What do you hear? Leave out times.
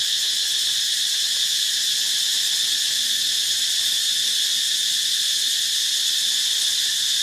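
Steady, high-pitched drone of a dense insect chorus, several buzzing layers holding one unchanging level.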